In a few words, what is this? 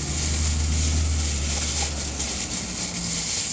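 food packaging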